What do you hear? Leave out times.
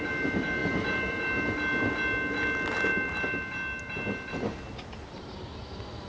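Bilevel commuter coaches rolling past on the rails, wheels clicking over the joints, with steady ringing tones above.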